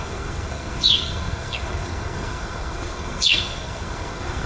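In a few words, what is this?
bird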